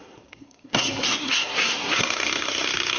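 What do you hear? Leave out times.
Makita cordless drill driving a long wood screw into a wooden two-by-four.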